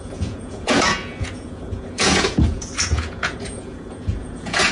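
Kitchen knife chopping cooked crab on a wooden cutting board: a handful of sharp knocks and cracks, the loudest about one and two seconds in.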